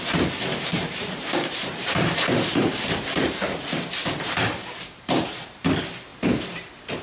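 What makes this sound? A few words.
pasting brush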